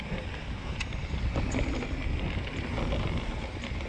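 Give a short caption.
Rocky Mountain Altitude full-suspension mountain bike rolling down a dry dirt singletrack: wind buffets the microphone in a steady low rumble, with tyre noise and a few sharp ticks and rattles from the bike.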